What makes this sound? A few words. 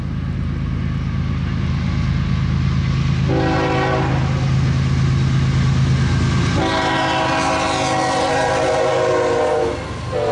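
freight train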